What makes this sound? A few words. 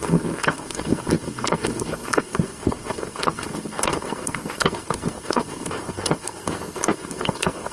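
adhesive tape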